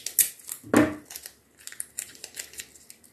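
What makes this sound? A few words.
tearing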